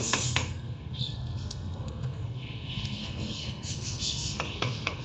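A plastic serving spoon scraping thick cooked porridge around a nonstick pan, with a few clinks near the start and again about four and a half seconds in as spoonfuls are tipped into a glass bowl.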